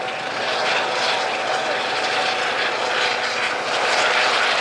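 Steady rushing noise with a faint steady hum underneath, getting a little louder about four seconds in.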